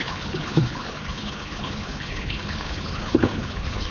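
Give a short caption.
Steady splash and rush of water pouring into a koi pond, over a low steady hum. Scattered clicks and knocks of a plastic air pump housing being handled and its bolts fitted.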